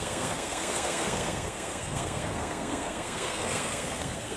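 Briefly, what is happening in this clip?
Small Black Sea waves breaking and washing up on a sandy shore.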